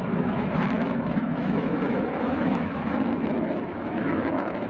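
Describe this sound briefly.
A JF-17 Thunder fighter's single RD-93 turbofan in flight, a loud, continuous jet noise.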